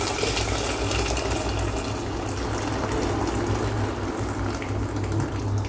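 Hot water poured in a steady stream from a plastic pitcher into a rice cooker's metal inner pot, splashing as it fills, stopping near the end.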